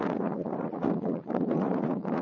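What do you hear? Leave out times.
Wind buffeting the microphone in long, loud gusts.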